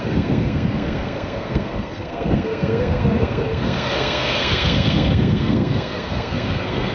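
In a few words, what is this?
jet engine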